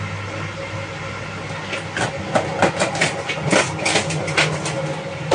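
Kitchen handling noise: a run of irregular sharp clicks and knocks of things being picked up and set down at a kitchen sink, louder in the middle, over a steady low hum.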